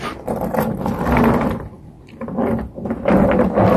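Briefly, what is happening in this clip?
A dog's metal tie-out chain rattling and dragging over wooden deck boards as the dog moves about, in two longer stretches with scattered clinks.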